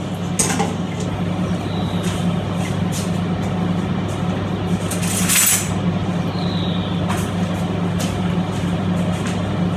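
Kitchen work at a counter: scattered light knocks and clicks of dishes and utensils over a steady low hum, with one louder clatter about five and a half seconds in.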